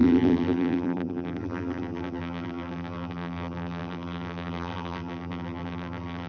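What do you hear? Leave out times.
KTM 500 EXC-F enduro bike's single-cylinder four-stroke engine running steadily at low revs.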